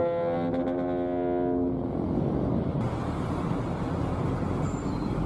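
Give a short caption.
Road traffic and a bus engine running.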